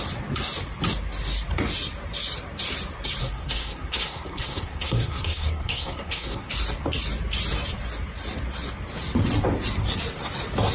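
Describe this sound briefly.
Bristle brush stroking finish onto the twisted stem of an apple-burl goblet: quiet, repeated brushing and rubbing against the wood, with a few soft knocks.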